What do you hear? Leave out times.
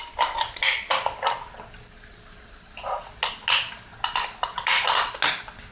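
Irregular small clicks and taps from AA batteries being pressed into a toy robot kit's plastic battery holder and the robot being handled on a wooden floor, in scattered bunches with short pauses between.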